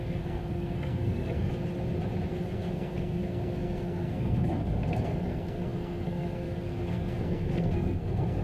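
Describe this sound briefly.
Tractor-drawn aerial ladder truck under way, heard from inside its rear tiller cab.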